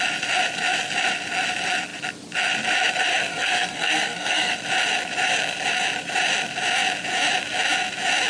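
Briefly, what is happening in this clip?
Plastic drinking straw dragging on the spinning rotor of a small 3D-printed pulse motor running off a 1000 µF capacitor.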